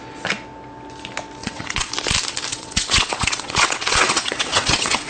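Foil trading-card pack wrapper being torn open and crinkled by hand, a dense run of sharp crackles starting about one and a half seconds in.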